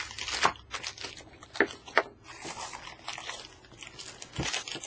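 Thin plastic bag crinkling and rustling in irregular bursts as a hand rummages through it, with a few short knocks.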